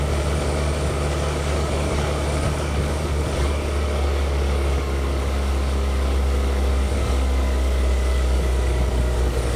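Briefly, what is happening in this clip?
BMW K1100LT's liquid-cooled inline-four engine running steadily while the motorcycle cruises, with a steady low drone and a hiss of wind and road noise, heard from the bike itself.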